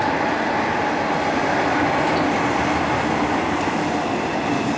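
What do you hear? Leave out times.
Athens Metro train running through a tunnel, heard from inside the car: a steady, loud rumble of wheels and running gear with a faint hum.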